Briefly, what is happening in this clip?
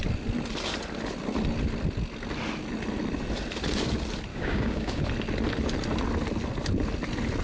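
Mountain bike riding a dirt singletrack trail: tyres rolling over dirt and rock, the bike rattling with frequent knocks and clatters, and wind on the microphone.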